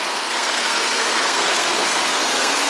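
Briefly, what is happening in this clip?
Lionel three-rail model trains running on metal track: a steady, even rolling noise that carries on without a break.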